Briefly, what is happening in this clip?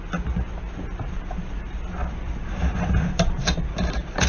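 Small clicks and taps from handling clear acrylic stamps on a hinged stamping platform, as the stamp is pressed into position and the platform is worked.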